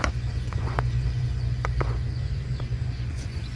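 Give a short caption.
A few short rustles and crackles of puppies shifting about on dry leaves and twigs, over a steady low rumble.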